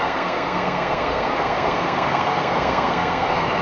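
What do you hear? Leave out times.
JR East E257 series electric multiple unit passing through a station without stopping.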